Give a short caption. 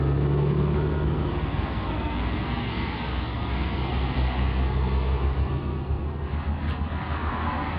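Volvo FH16 520 truck with a straight-piped (open) exhaust, its 16-litre straight-six running under load in traffic. It gives a deep, loud exhaust rumble that swells and falls several times with the revs, while cars pass close by.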